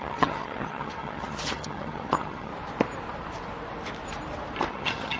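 Squash ball being struck by racket and hitting the court walls during play: about eight sharp smacks at uneven intervals, several in quick succession near the end, over a steady hall background noise.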